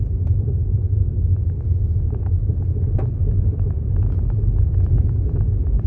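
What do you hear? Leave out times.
Cabin road noise of a vehicle driving on a wet dirt road: a steady low rumble from the engine and tyres, with scattered small clicks.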